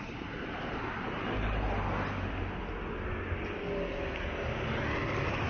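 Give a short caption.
Street traffic: motor vehicles passing close by, their tyre and engine noise swelling and fading.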